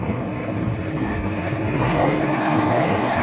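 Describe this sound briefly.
Dassault Rafale fighter jet's twin turbofan engines on a low landing approach, growing steadily louder as it comes overhead.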